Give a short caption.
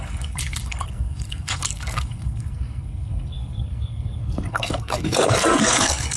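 A hand working a piece of fish fillet at a pond's surface, with small splashes and trickles.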